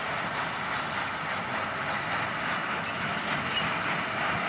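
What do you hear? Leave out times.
Tractor-drawn Massey Ferguson conventional small square baler and Bale Baron bundler working, a steady mechanical clatter over the tractor's engine.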